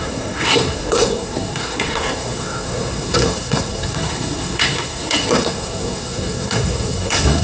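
Steel slotted spoon clinking and scraping against a nonstick kadai as fried potato-and-pea cutlets are lifted out of hot oil, about a dozen sharp, irregular clinks. Under them, the frying oil sizzles steadily.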